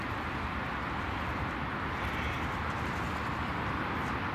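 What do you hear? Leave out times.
Steady outdoor background noise, an even hiss, with a few faint scattered ticks.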